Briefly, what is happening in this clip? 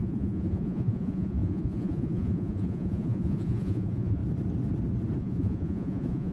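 Cabin noise of a Boeing 787-8 on its takeoff run: a loud, steady low roar from the engines at takeoff power and the wheels on the runway, carrying on through liftoff.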